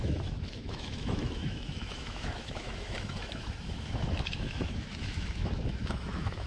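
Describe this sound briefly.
Enduro dirt bike engine running while riding, its level swelling and easing, with heavy wind buffeting the microphone.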